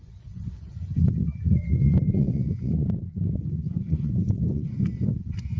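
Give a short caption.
Wind rumbling on the microphone, with a few sharp cracks standing out from it.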